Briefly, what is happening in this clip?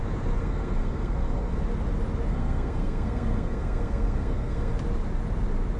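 Steady engine and road noise of a tractor-trailer at highway speed, heard inside the cab.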